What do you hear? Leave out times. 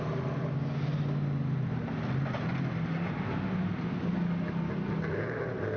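Mercedes-AMG GT3 race car's V8 engine running at low revs as the car moves slowly through the pit lane.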